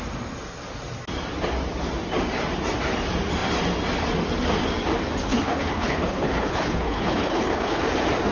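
New York City subway train running along a station platform at speed, with a steady loud rumble and wheels clattering over the rail joints. The sound is quieter at first and jumps up sharply just under one and a half seconds in.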